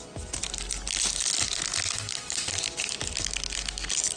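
Foil wrapper of a Pokémon trading card booster pack crinkling and tearing as it is pulled open by hand, a dense run of sharp crackles starting about a second in.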